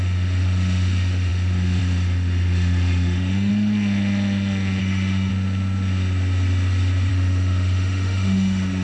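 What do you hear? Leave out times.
Electric motor and propeller of a RocHobby Waco RC biplane, heard from a camera on its top wing in flight.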